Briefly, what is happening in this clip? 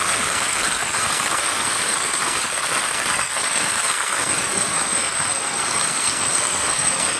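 A machine running steadily: an even rushing hiss with a constant high-pitched whine over it, unchanging throughout.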